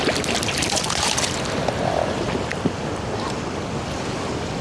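A hooked rainbow trout splashing at the surface as it is drawn into a landing net. A quick run of sharp splashes comes in the first second and a half, then one more, over the steady wash of the river.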